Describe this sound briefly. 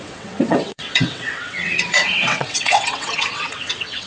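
Hens clucking, with several sharp clinks of clay bowls and glassware being set down on a table.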